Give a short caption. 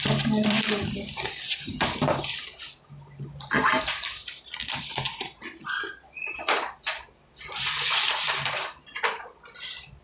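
Sheets of a thick paper document being turned and shuffled, in repeated rustling sweeps with short pauses between, along with the light scratching and tapping of a pen signing the pages.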